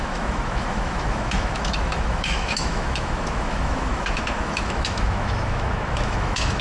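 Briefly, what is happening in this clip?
Irregular metal clicks and scrapes from a screwdriver prying at a snap ring and clutch plates inside a 62TE transmission case, over a steady low hum.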